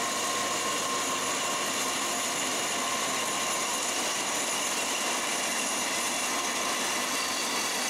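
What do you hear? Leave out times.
Two diesel locomotives pulling a passenger train, their engines running steadily.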